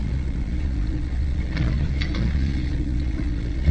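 A steady low hum, with a few faint clicks about two seconds in and a short low thump near the end.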